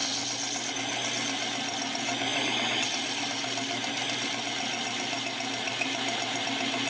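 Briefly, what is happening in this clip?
Corded drill spinning a hand-crank piston ring filer's abrasive wheel while a piston ring's end is ground against it, opening the ring's end gap. It is a steady motor whine over a grinding hiss.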